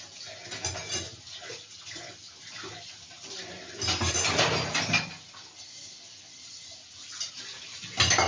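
Tap water running into a steel kitchen sink while metal pots and a gas-stove burner grate are rinsed by hand, with clinks of metal. Two louder spells of splashing and clatter, about three and a half seconds in and near the end.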